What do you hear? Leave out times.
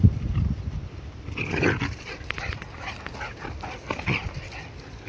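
Saluki giving short, high yips at irregular intervals while running, over a low rumble of wind and handling noise on the phone microphone.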